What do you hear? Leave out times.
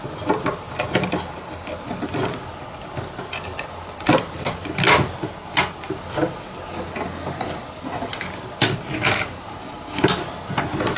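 Plastic K'nex rods and connectors being handled and snapped together, making light, irregular clicks.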